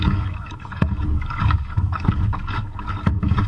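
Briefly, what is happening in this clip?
Double-bladed kayak paddle strokes, the blades splashing into the water with many small sharp splashes and drips, over an uneven low rumble from the camera's microphone.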